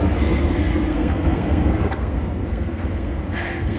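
Outdoor background noise with a steady low rumble from the moving phone microphone during the stair climb. A quick run of about five faint, high, falling chirps comes in the first second.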